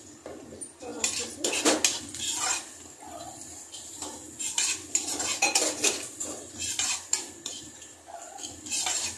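Steel spatula scraping and clinking against a metal kadhai, stirring frying onions and chillies in irregular clusters of strokes.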